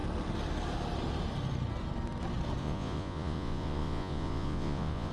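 Motorcycle engine running steadily at low riding speed, heard from the rider's seat, its pitch dipping and rising briefly about one and a half seconds in.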